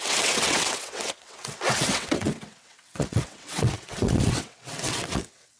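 Crinkling plastic mattress wrap and a series of thumps in about four bursts, as a hinged RV bed platform is lifted, a person climbs into the storage beneath it, and the bed is lowered shut.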